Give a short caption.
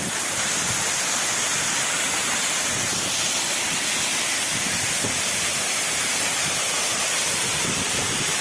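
Mountain waterfall: water rushing steadily, a constant even noise.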